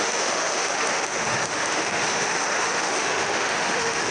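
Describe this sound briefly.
A church congregation applauding steadily: many people clapping at once.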